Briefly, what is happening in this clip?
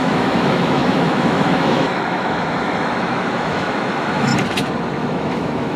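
Car driving at speed, heard from inside the cabin.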